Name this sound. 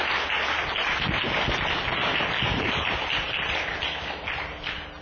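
applause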